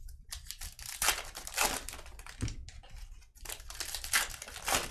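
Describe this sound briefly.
Foil-type wrappers of 2024 Topps Heritage baseball card packs crinkling and tearing as packs are handled and ripped open, in a series of irregular bursts.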